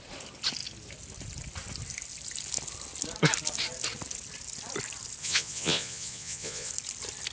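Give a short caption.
Thin stream of water running from an outdoor tap, trickling and dripping, with scattered small clicks.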